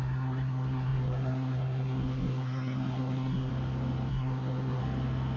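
Motorboat engine running at a steady cruising speed, one even drone that holds its pitch throughout.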